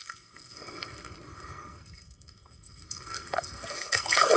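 Water dripping and splashing, faint at first, then building to a loud burst of splashing in the last second that cuts off abruptly.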